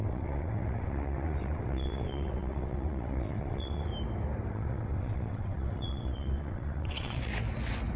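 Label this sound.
bird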